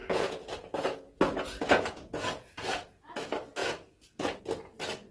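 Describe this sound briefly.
Clicks and knocks of cooking gear being handled at a charcoal grill: metal skewers knocking on the steel grill tray and a plastic bottle being set down.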